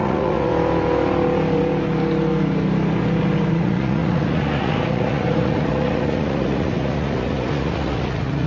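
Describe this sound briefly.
Side-by-side UTV engine running steadily, loud.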